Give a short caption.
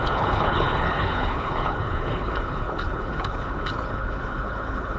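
Steady road and engine noise inside a car driving on a snowy road, heard through a dashcam's microphone, with a few faint clicks.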